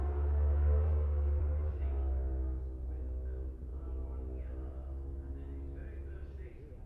Jacksons Ln, Scarborough, UK - olivers mount road racing 2021 ...
bob smith spring cup ... twins group A qualifying ... luhd pm-01 mics to zoom h5 ...